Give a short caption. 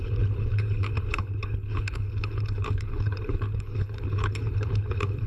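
Mountain bike rolling fast over a dirt trail, heard through a camera mounted on the bike: a steady loud rumble of knobby tyre on dirt and wind buffeting the microphone, with constant small rattles and clicks from the bike over bumps.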